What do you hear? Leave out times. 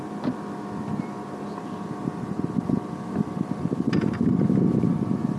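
A small electric motor on a bass boat humming steadily.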